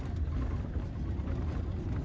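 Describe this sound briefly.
Cabin noise of a city bus in motion.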